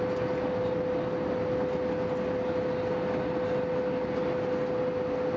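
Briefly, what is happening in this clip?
Airbus A320 cabin noise at altitude, heard from a window seat over the wing: a steady rush of engine and airflow noise with a constant mid-pitched hum running through it.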